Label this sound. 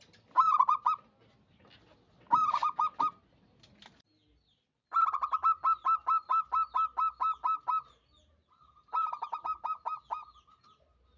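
dove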